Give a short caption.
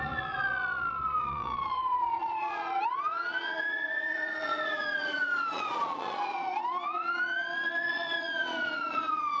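Fire truck sirens wailing as a fire engine and ladder truck approach and pass.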